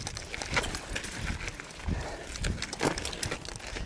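Mountain bike climbing over rock: irregular knocks, clicks and rattles from the tyres and bike jolting on the stones, over a low rumble of the ride.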